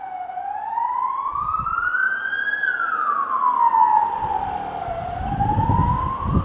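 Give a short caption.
An emergency vehicle siren wailing in a slow rise and fall, about four sweeps, growing steadily louder.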